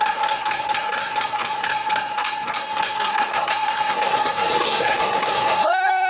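Antique John Deere two-cylinder tractor engine running with an even, rapid putting beat of about five a second. Near the end a loud, steady high-pitched tone sounds for just under a second, sliding up as it starts and down as it stops.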